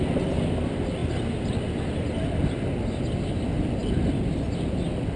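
Steady city street background noise: a low, even rumble of traffic with no distinct events.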